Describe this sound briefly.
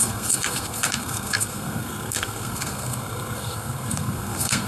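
Hot Wheels Power Lift Garage, a folding plastic toy playset, being handled: irregular light clicks and clacks as its plastic parts are unfolded, pushed and moved by hand.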